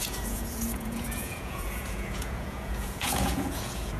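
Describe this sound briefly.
Hands handling a phone box's card and plastic packaging: scattered rustling, sliding and light taps.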